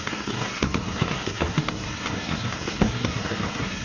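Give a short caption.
Fireworks display: a dense, unbroken crackle with many sharp bangs, from aerial shells bursting and volleys of comets being fired.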